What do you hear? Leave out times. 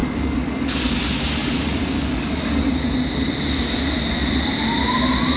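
London Underground S7 Stock trains.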